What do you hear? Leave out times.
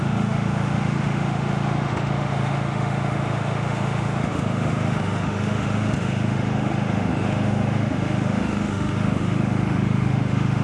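The 12-horsepower Briggs & Stratton engine of a 1987 Simplicity SunRunner lawn tractor running steadily while the tractor is driven.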